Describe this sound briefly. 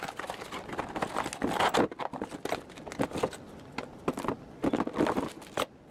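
Cardboard box and plastic packaging of a wireless backup camera kit being opened and handled: irregular rustling, crinkling and clicking of the plastic tray and cardboard.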